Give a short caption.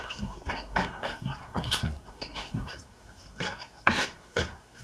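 Close-miked eating sounds of yakisoba noodles and crunchy radish kimchi: many quick wet mouth clicks and chewing.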